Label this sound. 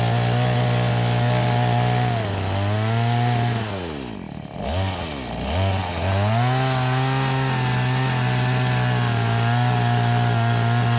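chainsaw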